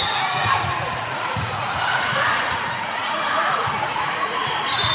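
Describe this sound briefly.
Indoor volleyball play: the ball being struck and hitting the floor, short high squeaks of sneakers on the court, and a steady background of voices from players and spectators.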